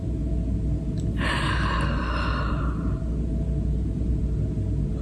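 A woman's soft, breathy sigh out, starting about a second in and fading away over a second or so, over faint steady room hum.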